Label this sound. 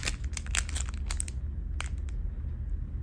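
plastic bag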